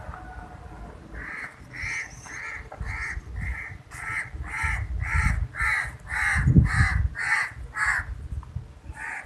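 A bird cawing: a rapid series of about thirteen short calls, roughly two a second, then two more after a short pause. A low thump comes in under the calls about six and a half seconds in.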